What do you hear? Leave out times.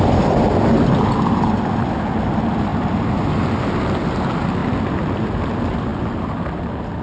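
City street traffic: cars and motorcycles going by on the road beside the footpath, with a steady hum of engines.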